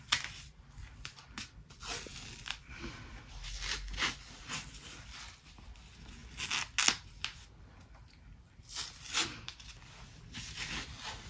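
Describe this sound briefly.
White athletic tape being pulled off the roll and torn by hand into strips: short rasping rips come again and again at irregular intervals.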